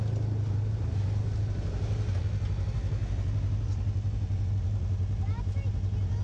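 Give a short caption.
Polaris RZR side-by-side engine running under way.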